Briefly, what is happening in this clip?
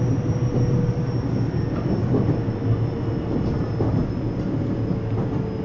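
Running sound of a JR West 227 series electric multiple unit heard inside motor car KuMoHa 227-68: a steady rumble of wheels on rail with scattered clicks over the rail joints.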